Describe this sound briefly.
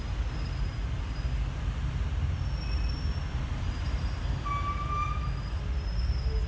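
A low, steady rumble, with a few faint brief high tones over it.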